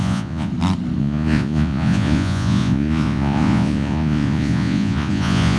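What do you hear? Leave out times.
Several racing ATV engines revving hard, their pitch rising and falling with throttle and gear changes.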